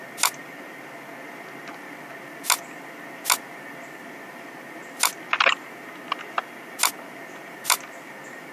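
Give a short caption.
Computer mouse clicking.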